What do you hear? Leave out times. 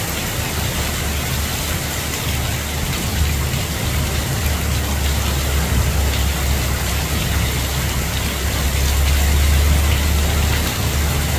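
Heavy rain pouring steadily through tree foliage in a downpour.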